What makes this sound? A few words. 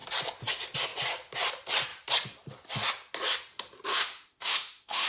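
sandpaper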